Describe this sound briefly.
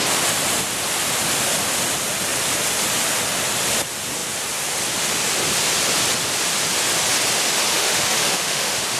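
Whitewater rapids rushing in a steady, heavy roar of churning water.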